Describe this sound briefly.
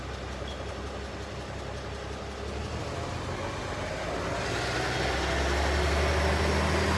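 Grapple truck engine running steadily at idle.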